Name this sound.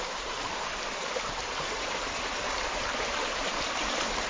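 stream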